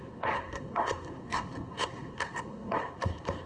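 Kitchen knife chopping fresh parsley on a cutting board: a series of sharp knocks of the blade striking the board, about two a second at an uneven pace.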